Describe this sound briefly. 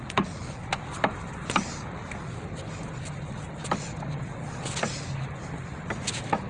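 Scissor jack being cranked by its hook-ended jack handle to lift a car: irregular metal clicks and scrapes as the handle's hook turns in the jack's screw eye.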